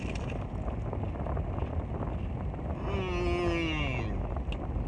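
A man lets out a long hum of enjoyment while eating, sliding down in pitch, about three seconds in. A few crisp crunches of a fried rolled taco shell come at the start, over a steady low rumble inside a car.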